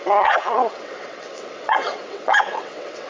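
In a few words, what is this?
dog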